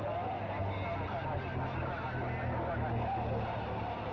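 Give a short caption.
Loud, distorted sound from a DJ sound system's stacked horn loudspeakers: a wavering, voice-like line over a steady low bass, with no breaks.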